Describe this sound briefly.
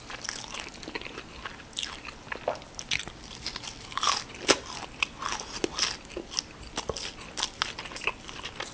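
Close-miked crunching and chewing of breaded, deep-fried cheese sticks: many crisp bites and crackles of the crumb crust.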